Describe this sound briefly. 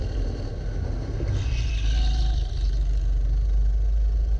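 Racing kart engine at speed heard from on board, the revs rising and falling through corners, with a heavy low rumble.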